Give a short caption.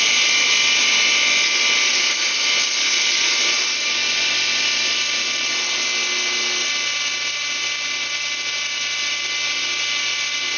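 Belt grinder running with a steady electric-motor whine while the steel blade of a vintage chef's knife is ground against the abrasive belt. The grinding hiss swells and eases several times as the blade is pressed on and lifted off.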